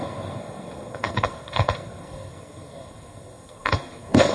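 Aerial firework shells bursting. The fading echo of earlier bangs is heard at the start, then small clusters of sharp pops about a second and two seconds in, another pop near four seconds, and a loud bang near the end.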